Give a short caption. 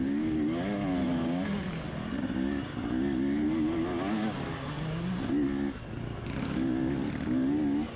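Off-road dirt bike engine under constant throttle changes, its pitch rising and falling in quick, repeated revs as the rider accelerates and backs off along the trail.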